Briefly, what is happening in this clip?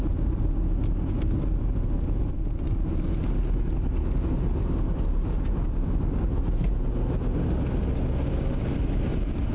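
A car driving, heard from inside the cabin: a steady, loud low rumble of engine and tyres on the road.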